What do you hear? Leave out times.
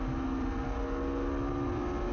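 Onboard sound of a Hillman Imp-based race car's four-cylinder engine under hard acceleration, its pitch climbing and dropping back at each gear change.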